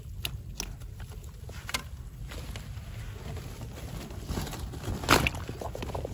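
Rustling and crackling as a mesh fish trap with cane hoops is handled and shaken out over dry grass and a woven plastic basket, with a few sharp clicks and a louder rustle about five seconds in.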